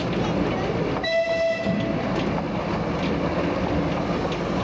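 Small 2 ft gauge park train running, with a steady rumble of wheels and light clicks over the rail joints. About a second in, the locomotive gives one short horn blast, under a second long.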